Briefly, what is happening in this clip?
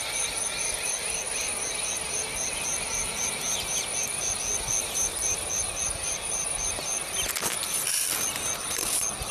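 Insects trilling steadily in the grass: two high, thin tones, one of them a rapid pulsing.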